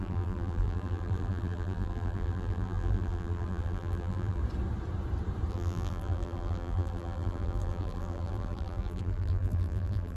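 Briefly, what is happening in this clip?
Steady low rumble of a car idling, heard from inside the cabin, with faint voices in the background.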